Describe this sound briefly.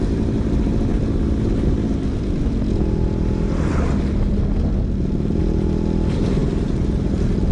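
Vespa PX 150's two-stroke single-cylinder engine running through a DRC Victory racing exhaust while riding.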